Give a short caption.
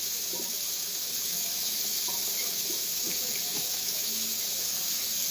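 Kitchen tap running steadily into a stainless steel sink, the stream splashing onto red grapes being rinsed.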